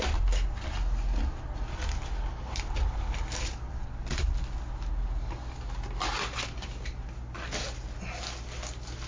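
Cardboard trading-card blaster box being opened and its foil card packs pulled out and handled: scattered crinkling, rustling and light clicks, growing sparser toward the end as the packs are set down.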